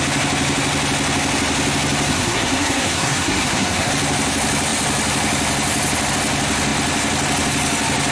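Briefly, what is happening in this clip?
Band sawmill running, its blade cutting lengthwise through a log: a steady machine drone with a dense hiss.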